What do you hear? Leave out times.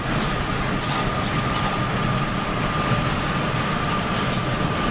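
Steady road and rain noise inside the cab of a bus driving through heavy rain.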